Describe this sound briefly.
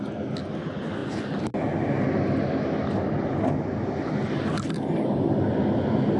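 Steady roar of water pouring through a dam's spillway gates.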